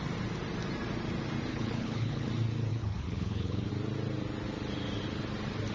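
Motor vehicle engine running close by, louder with its pitch shifting in the middle, over a steady hiss.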